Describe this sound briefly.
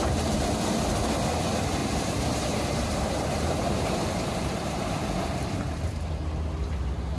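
WashTec EasyWash rollover car wash running: the gantry moves along its rails while the foam brushes spin and water sprays onto the car, giving a steady wash of noise over a low rumble.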